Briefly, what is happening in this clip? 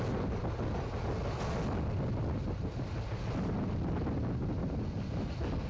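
Wind buffeting a microphone held out of a moving passenger train's window, over the steady rumble of the coaches running on the rails.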